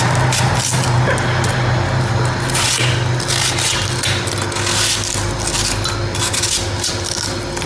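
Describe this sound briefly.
Knife cutting pieces off a hand-held onion over a glass blender jar.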